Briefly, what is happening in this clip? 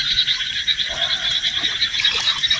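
Frogs calling in a steady chorus, a dense, high-pitched trill of rapid pulses, with a few faint short clicks.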